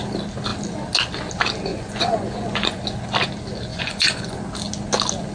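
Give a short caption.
Close-miked chewing and lip-smacking on sauce-glazed oxtail and rib meat, with sharp wet mouth clicks scattered irregularly throughout.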